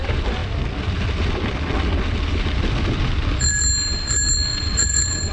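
Bicycle bell rung five times, each ring about two-thirds of a second after the last, starting a little past halfway. Underneath runs a steady rumble of wind and riding noise.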